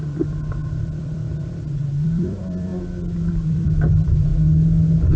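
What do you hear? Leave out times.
Renault Clio RS R27's 2-litre inline-four engine under way, heard from inside the cabin at a steady note.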